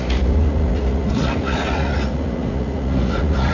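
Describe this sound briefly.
Chef's knife slicing through a raw mahi-mahi fillet, the blade rasping through the flesh and scraping the bamboo cutting board in several short strokes.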